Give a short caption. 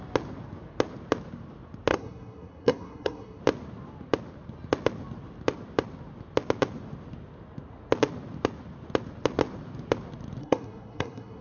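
Fireworks display.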